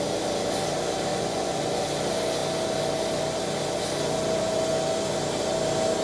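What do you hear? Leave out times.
Plasma cutter cutting a hole through the steel wall of an oil tank: a loud, steady hiss and crackle over a steady hum.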